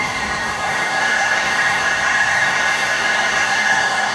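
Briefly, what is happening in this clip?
Electric heat gun running steadily, its fan blowing hot air onto a plexiglass sheet to soften it for bending.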